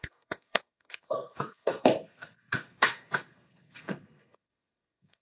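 Scattered applause over a video-call connection: uneven hand claps, a few at a time and sometimes overlapping, with the gaps between claps cut to silence. The clapping dies out a little over four seconds in.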